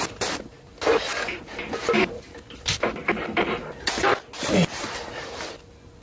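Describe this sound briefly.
Scattered handling noises from hand work at a motorcycle fender.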